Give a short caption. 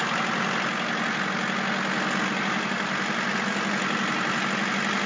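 Ford 1910 compact tractor's three-cylinder diesel engine running steadily, heard close up from the driver's seat.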